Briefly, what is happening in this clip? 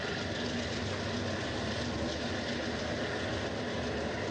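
Freight train rolling steadily, heard from a car just behind its diesel locomotives: a steady low rumble of engines and wheels on the rails.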